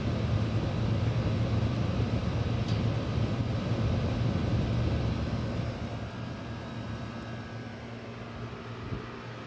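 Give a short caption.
Gibson Air Sweep window air conditioner running.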